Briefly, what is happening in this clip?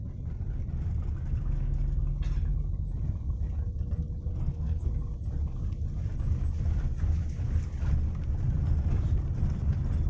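Cabin noise of a Daihatsu Xenia driving over a rough, broken road: a steady low rumble of tyres and body vibration. No knocking comes from the rear suspension, whose worn stabilizer rubbers have just been replaced.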